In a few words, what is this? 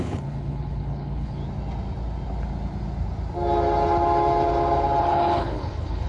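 train horn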